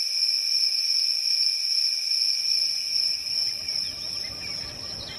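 Crickets chirping steadily, faint, fading out near the end.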